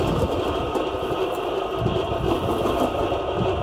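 Radio-controlled model tanks running, a steady mechanical whirr of their small electric motors and plastic gearboxes.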